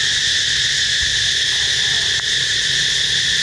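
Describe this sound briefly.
Dense insect chorus: a continuous, steady high-pitched buzz that neither pauses nor changes in pitch.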